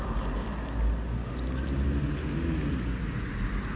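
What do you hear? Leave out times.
A steady low rumble throughout, with no rise or fall, with a few faint light ticks above it.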